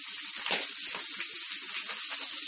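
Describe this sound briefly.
Slices of boiled pork cheek frying in their own fat on an electric griddle with no oil, a steady sizzle broken by frequent small crackles and spits of fat.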